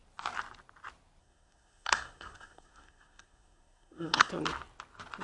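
Wooden beads and thread handled while threading beads onto a needle: a sharp click about two seconds in, with scattered softer ticks and rustles around it. A woman's voice murmurs briefly near the end.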